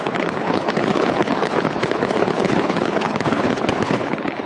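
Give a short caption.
Aerial fireworks going off in a dense, near-continuous barrage: many shells bursting at once with overlapping bangs and crackling.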